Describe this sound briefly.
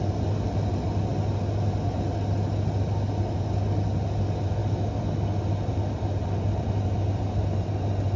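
Single-engine ski plane's engine and propeller running steadily and loudly, heard from inside the cabin, as the plane slides across glacier snow on its skis.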